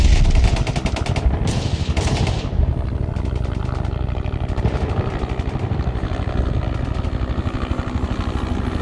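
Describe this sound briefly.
Helicopter flying overhead.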